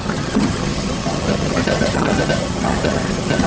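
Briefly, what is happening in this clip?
Hands patting and pressing soft dumpling dough flat on a floured pastry mat: a few light taps and soft rubbing.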